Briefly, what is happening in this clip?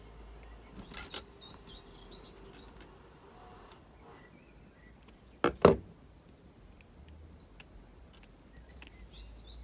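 Scattered light clicks and taps of copper jewellery wire being bent and wrapped by hand.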